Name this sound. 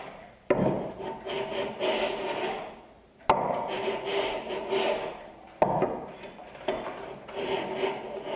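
hand plane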